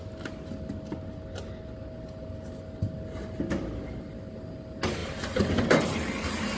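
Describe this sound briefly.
Comarme GEM X350 random-size automatic case sealer running, with a steady hum and frequent small knocks and clatter as cartons pass through.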